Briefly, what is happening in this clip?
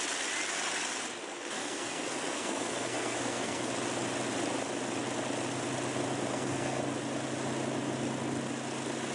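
Avro Lancaster bomber's Merlin V12 piston engines running on the ground with their propellers turning: a loud, steady engine and propeller drone.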